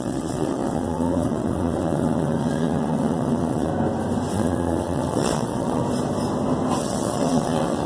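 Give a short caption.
City bus interior on the move: steady engine hum and road noise, with a few brief rattles.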